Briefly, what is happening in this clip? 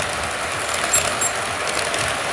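Model freight train's cars rolling past on the layout track: a steady rattling rush of small metal wheels on rail, full of rapid clicking.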